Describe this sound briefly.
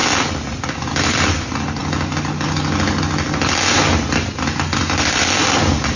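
Harley-Davidson V-twin motorcycle engine running loudly through its exhaust, with several short revs of the throttle rising over the steady idle. The bike has just been rebuilt and is being run up for the first time.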